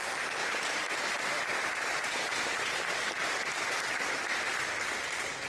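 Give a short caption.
Audience applauding.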